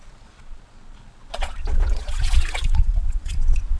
Soundscapes > Nature
Water Sounds, Koh Rong, Cambodia (May 7, 2019)
Field recording of gentle water sounds on the island of Koh Rong, Cambodia. Calm and peaceful ambiance.
peaceful, Rong, nature, Koh, ambient, calm, water, Cambodia